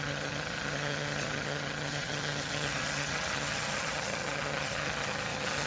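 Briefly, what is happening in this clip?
Concrete-pouring machinery running steadily on a slab pour: a continuous engine drone with a low hum that comes and goes.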